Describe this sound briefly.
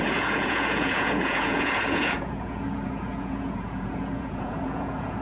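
Ultrasound machine's Doppler audio of blood flow in a young Doberman's heart: a rough whooshing, rasping noise that pulses with each heartbeat, from a dog with a grade 5/6 murmur caused by a patent ductus arteriosus.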